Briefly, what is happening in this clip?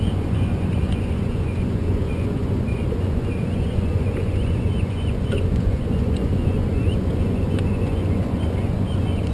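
Open-lake ambience: a low steady rumble of wind and water.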